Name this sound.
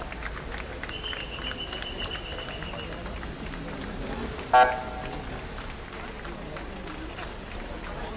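car horn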